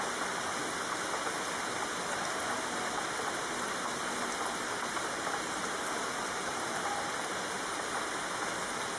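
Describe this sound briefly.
Steady rain falling: an even hiss of many drops, with a few louder drop hits ticking through it.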